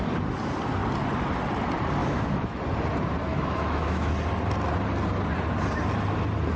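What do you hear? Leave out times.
Steady city street traffic: car engines and road noise in a continuous low rumble.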